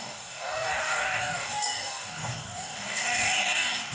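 A large flock of sheep bleating: two long, wavering bleats stand out, one starting about half a second in and another about three seconds in, with a short call between them.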